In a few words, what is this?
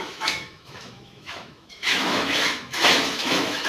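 trowel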